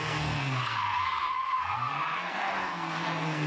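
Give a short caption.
Rally car driven hard on tarmac, engine at high revs.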